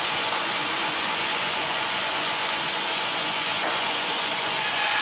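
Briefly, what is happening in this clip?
MKS1200 horizontal band sawmill running, its band blade sawing through wood.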